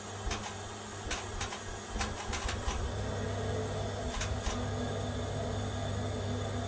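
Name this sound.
oil burner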